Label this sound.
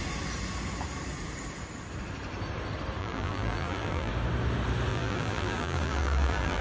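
freight train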